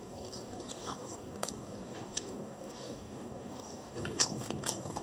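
Close-miked biting and chewing of a coin-shaped cheese cake (bánh đồng xu), with scattered small crunches and wet mouth clicks.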